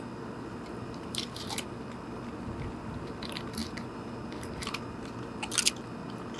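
A squirrel on a bird feeder cracking and chewing seeds right at the microphone: a few bursts of sharp crunches, the loudest a little after five and a half seconds in.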